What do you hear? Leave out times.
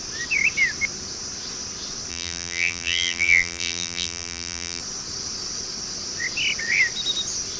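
A steady high-pitched drone of insects.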